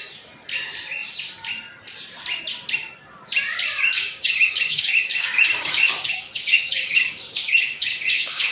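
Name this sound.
bird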